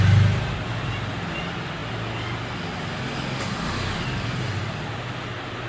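A low, steady mechanical hum that swells to its loudest just under half a second in, then settles back.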